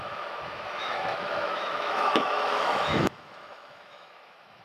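Wind and road noise from a motorcycle riding at speed, with gusts buffeting the microphone, growing louder. About three seconds in it cuts off abruptly to a much fainter hiss.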